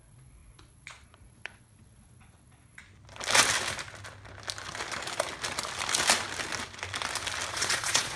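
Lay's Classic family-size potato chip bag crinkling as it is handled, twisted shut and wrapped with a rubber band. The crinkling starts about three seconds in, after a couple of faint clicks.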